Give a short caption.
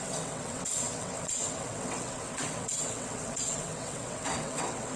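Gas stove burner being lit.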